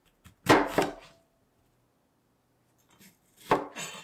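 A broad kitchen knife cutting through a red bell pepper and onto a cutting board: two short cuts, about a second in and near the end.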